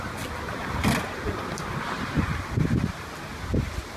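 A single sharp knock about a second in, a brief click, then several dull low thumps.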